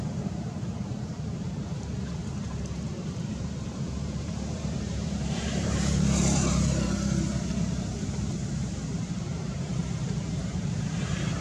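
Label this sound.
vehicle engine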